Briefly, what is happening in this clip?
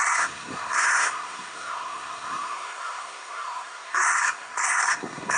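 Juvenile carrion crow giving short, hoarse caws.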